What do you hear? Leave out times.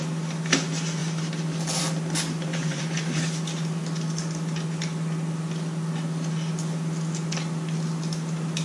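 Scattered light clicks and taps of plastic drone parts and wiring being handled during disassembly of a Yuneec Typhoon H hexacopter, with two sharper clicks late on, over a steady low hum.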